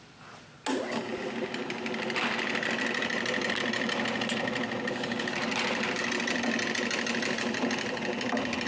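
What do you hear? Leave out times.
Jet floor-standing drill press switched on with a sharp click, its motor and spindle coming up to speed and running steadily with a hum.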